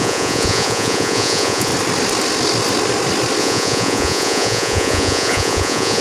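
A steady, even drone, machine-like in character, with scattered soft low bumps as hands handle the puppy on the tabletop.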